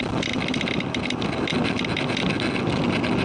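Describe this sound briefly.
Volkswagen Golf GTI Mk6's turbocharged 2.0-litre four-cylinder, on an APR Stage 1 tune, heard from inside the cabin under hard track driving. The engine note rises in pitch several times as it pulls through the revs, over steady road and wind noise.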